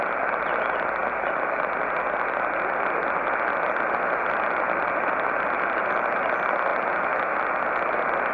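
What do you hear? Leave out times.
Steady, muffled shortwave static from a Sony ICF-2010 receiver tuned to 12210 kHz AM in narrow sync mode, with no clear programme audible through the noise.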